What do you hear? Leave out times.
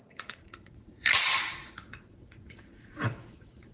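A silicone spatula stirring brown sugar into cooked tapioca pearls in a small saucepan.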